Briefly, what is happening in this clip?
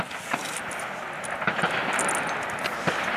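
Scattered sharp metallic clicks and rattles as cartridges are picked from a small box and a Martini .310 cadet rifle's breech is handled for loading, over a steady rushing noise.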